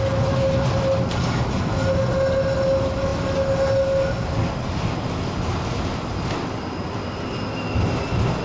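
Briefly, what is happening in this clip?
Tram running along its track: a steady low rumble of wheels on rails.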